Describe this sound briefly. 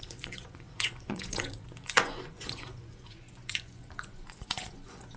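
A person chewing and biting into mutton paya (goat trotters) curry with rice, close to the microphone. Irregular sharp mouth clicks run throughout.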